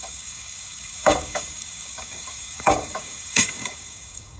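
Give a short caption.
Outdoor wood cooking fire with potatoes roasting in a cast-iron pan over the embers.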